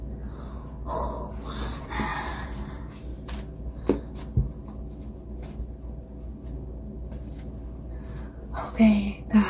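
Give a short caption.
A clear peel-off face mask being slowly pulled off the skin, with faint, scattered crackles and tearing as the dried film comes away. Soft murmured vocal sounds come now and then between the crackles.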